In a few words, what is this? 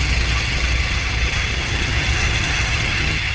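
kart engine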